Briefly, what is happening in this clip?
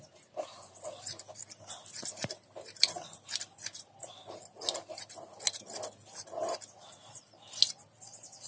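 Hand-held sheep blade shears snipping through a sheep's wool fleece, a long irregular run of short, crisp snips.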